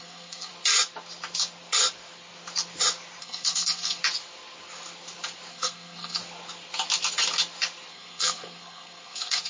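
A butter knife clicking and tapping against a plastic butter tub and the rim of a bowl as butter is scooped out. The sharp clicks come irregularly, a few at a time, with short pauses between.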